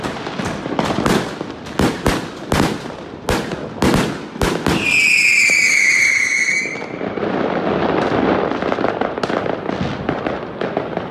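Fireworks going off: a rapid run of sharp bangs, then a whistling effect lasting about two seconds with a slightly falling pitch. After that comes a long stretch of crackling with a few more bangs near the end.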